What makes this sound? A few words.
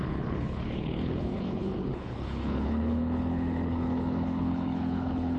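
ATV engine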